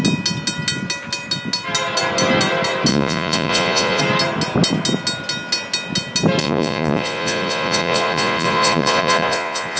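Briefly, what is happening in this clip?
Union Pacific diesel freight locomotive approaching and blowing its horn in a series of long blasts with one short blast, the last two long blasts the loudest as the train draws near.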